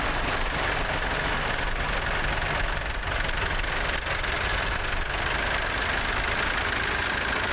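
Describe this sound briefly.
Tractor engines running at low revs as a procession of vintage and modern tractors drives slowly past one after another, a steady low engine din.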